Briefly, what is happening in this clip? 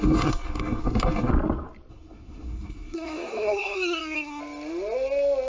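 Underwater knocks and crunching as a shark strikes and bites at the baited camera pole, heard slowed down.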